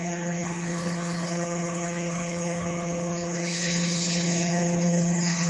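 Hydraulic metal-chip briquetting press running, its pump and motor giving a steady humming whine. A hissing rush joins in about three and a half seconds in.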